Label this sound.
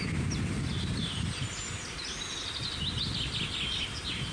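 bird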